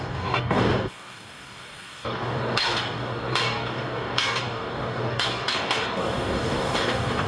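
Sharp metal knocks and clanks of quarter-inch steel plate surround halves being handled, set down on a steel bench and fitted against a transmission's bell housing, irregularly spaced over a steady low hum.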